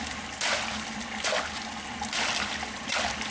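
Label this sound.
machete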